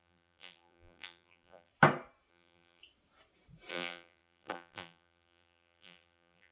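A few small knocks and clinks of glassware being handled: a whisky tasting glass set down on a glass tabletop, the sharpest knock about one and a half seconds in, then a whisky bottle taken hold of and lifted, with a couple of light clicks. A brief rushing sound comes about three and a half seconds in.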